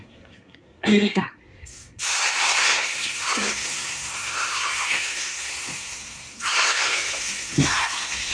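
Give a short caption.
Hot oil poured from a pot onto raw minced chicken and onion momo filling, sizzling.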